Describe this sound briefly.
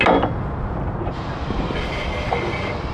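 Knocks and clunks from handling and fitting a bar on the metal engine sled cage.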